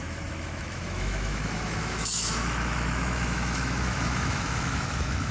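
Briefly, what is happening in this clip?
Farm tractor engine running steadily at low speed.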